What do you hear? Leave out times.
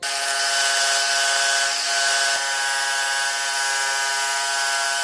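Woodworking tools on hardwood.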